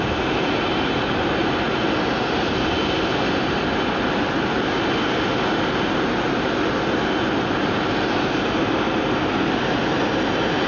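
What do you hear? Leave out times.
Boeing 777-300ER's twin GE90-115B turbofan engines running at low taxi power as the airliner taxis: a steady jet rumble and hiss with a faint high fan whine that wavers slightly.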